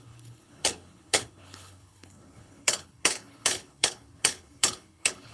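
Hammer striking the edge of a galvanized sheet-metal seat base to bend it a little at a time: about ten sharp strikes, three spaced blows, a pause, then a quick even run of seven at about two and a half a second.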